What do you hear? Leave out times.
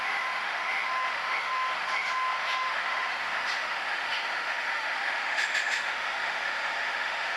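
Model railroad train of diesel locomotives rolling past, with a steady running sound.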